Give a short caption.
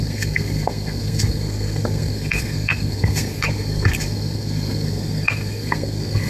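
Wooden rolling pin rolling out pie dough on a floured silicone mat: quiet, scattered light taps and clicks as the pin is pressed and shifted, over a low steady hum.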